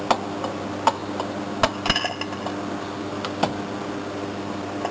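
Soft-faced mallet tapping the leg of a Technodrive Seaprop 60 saildrive to knock it free of its housing. Several sharp, unevenly spaced knocks, one about two seconds in with a brief metallic clink.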